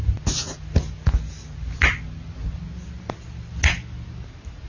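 About six short, sharp clicks at uneven intervals, the two loudest about two seconds in and just before four seconds in.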